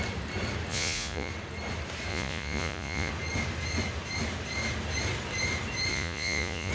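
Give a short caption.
Loaded covered hopper cars of a freight train rolling past: a steady rumble with rapid clicking from the wheels on the rails.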